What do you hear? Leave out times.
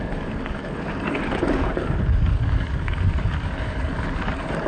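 Electric bike riding over a dirt and gravel trail: tyres crunching on the ground, with frequent knocks and rattles from the bike jolting over bumps.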